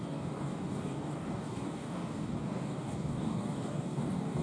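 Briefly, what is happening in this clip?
Freight train of hopper wagons rolling past: a steady rumble and rattle of wheels on rail.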